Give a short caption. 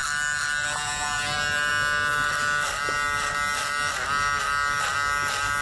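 Kemei KM-719 electric hair clipper running with a steady buzz.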